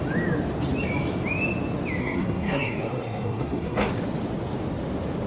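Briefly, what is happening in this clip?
Rainforest ambience: a steady rushing background with many short, high chirping calls from animals in the trees, overlapping in quick rising and falling glides.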